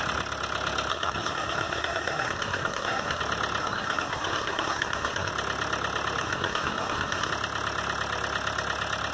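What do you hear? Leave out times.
1983 Volkswagen Quantum Turbo Diesel's 1.6-litre four-cylinder turbodiesel idling steadily. It is running for the first time in years on a newly fitted cylinder head with new gaskets and head studs.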